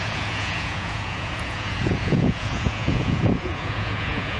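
Single-engine light aircraft flying past low, its engine a steady drone that slowly fades as it moves away. Irregular low rumbles come in from about two seconds in.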